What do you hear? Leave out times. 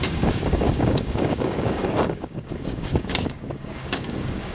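A boat's outboard motor running with a steady rumble, wind buffeting the microphone, and a few sharp clicks scattered through.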